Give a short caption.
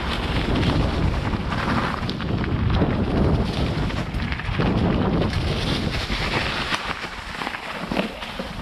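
Wind buffeting the microphone of a GoPro action camera on a mountain bike descending a forest trail, with the tyres rolling and crunching through dry fallen leaves and the bike knocking over rough ground.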